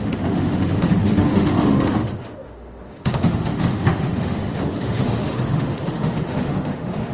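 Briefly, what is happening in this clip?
Outdoor street ambience.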